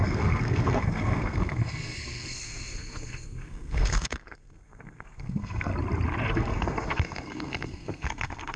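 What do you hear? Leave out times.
A scuba diver breathing through a regulator underwater.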